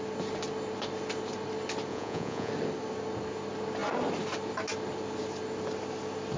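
Light knocks and clicks of objects being handled, scattered and sparse, the loudest about three and a half seconds in, over a steady electrical hum.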